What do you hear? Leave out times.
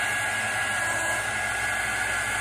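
Handheld craft heat tool running steadily, its fan blowing hot air in an even rush with a thin steady high whine, as it dries wet ink on watercolor paper.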